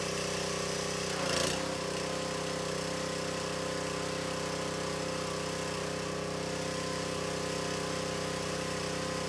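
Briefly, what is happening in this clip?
Pressure washer's engine running steadily under the hiss of the spray.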